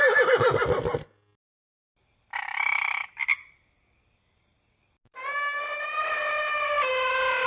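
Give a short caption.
A string of different animal calls, one after another with short silent gaps.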